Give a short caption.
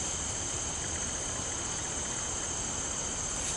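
Steady high chorus of crickets trilling, with a few faint clicks.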